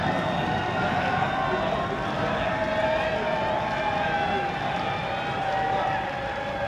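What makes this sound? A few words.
crowd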